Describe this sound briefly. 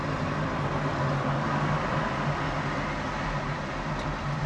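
Motor vehicle engine running steadily while driving slowly along a busy city street, amid general street traffic noise.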